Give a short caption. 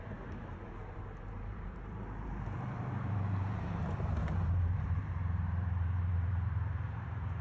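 Road traffic on a city street: steady tyre and engine noise from passing cars.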